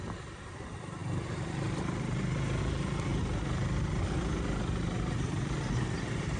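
Motorcycle engine running as the bike rides slowly along a rough dirt road. It eases off briefly near the start, then grows a little louder and runs steadily.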